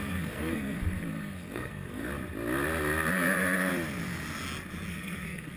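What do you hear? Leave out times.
250-class motocross bike engine racing, its pitch climbing and dropping over and over as the throttle is opened and shut and gears are changed around the track, heard from the rider's helmet.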